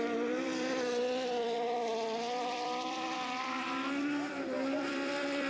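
Lowered VW Beetle autocross car's engine held at high revs as the car powers across the dirt track, its pitch rising and falling a little with the throttle.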